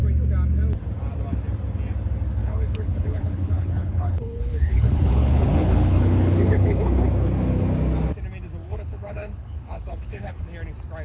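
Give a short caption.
Jet boat running at speed.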